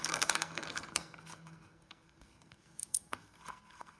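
Plastic kitchen containers and lids being handled on a counter: a quick run of clicks and crinkling in the first second or so, then a few scattered clicks about three seconds in.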